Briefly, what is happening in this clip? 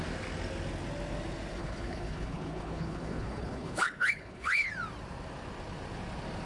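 City buses pulling away and passing at low speed, their diesel engines running with a shifting rumble.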